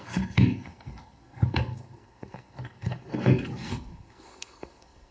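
Camcorder being handled and switched on: a few sharp clicks and knocks as fingers work its controls, loudest about half a second in, again near two seconds and about three and a half seconds in.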